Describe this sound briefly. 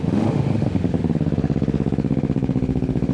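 2012 Kawasaki Ninja 250R's parallel-twin engine running at idle.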